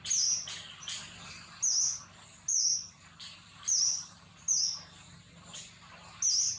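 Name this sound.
bird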